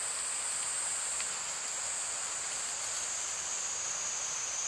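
Insects in the trees shrilling: a steady, faint, high-pitched drone that sits a little lower in pitch in the second half.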